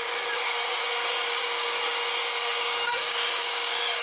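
Table saw running with a steady motor whine. There is a sharp knock about three seconds in, and near the end the whine falls in pitch as the saw is switched off and spins down.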